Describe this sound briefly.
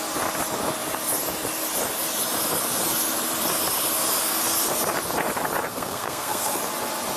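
McDonnell Douglas DC-10 trijet taxiing.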